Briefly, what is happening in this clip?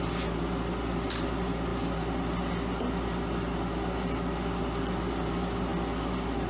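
Screwdriver turning screws out of a sheet-metal cover, with scattered small metallic clicks and ticks.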